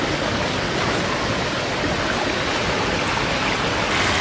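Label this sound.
stream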